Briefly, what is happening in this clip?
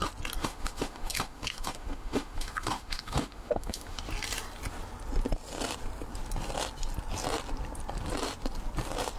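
Close-miked crunching and chewing of frozen matcha ice: dense, sharp cracks as the teeth break it up.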